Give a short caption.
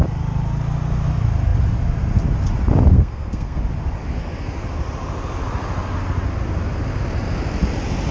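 Motorcycle engine running under a heavy rumble of wind on the helmet-mounted microphone as the bike rides slowly.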